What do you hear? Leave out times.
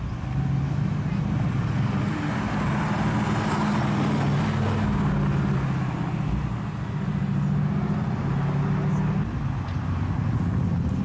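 Performance car engines heard one after another as they pull away and pass on a street: a Subaru Impreza, a Jaguar F-Type SVR and a Ferrari F430 Spider. Revs rise and fall.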